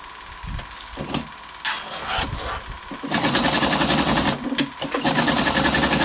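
Electric sewing machine stitching rolled fabric strips together. It runs in two spells of rapid, even stitching about two and a half seconds in, with a brief stop between them, after a few soft clicks.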